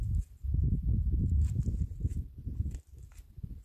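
Irregular low rumble of wind buffeting the microphone, swelling about a second in and dying down near the end, with a few faint clicks of a knife cutting raw chicken.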